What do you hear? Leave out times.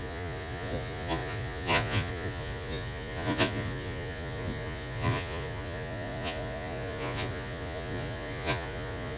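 Metal tongs clicking and tapping against an air fryer basket while slices of toasted garlic bread are picked out: a dozen or so sharp, irregular clicks over a low steady hum.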